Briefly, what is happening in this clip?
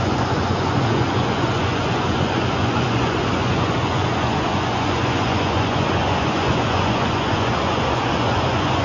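Waterfall.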